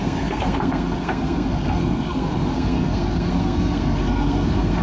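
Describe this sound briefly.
JCB 3DX backhoe loader's diesel engine running steadily while the backhoe digs soil and swings loads into a tipper truck.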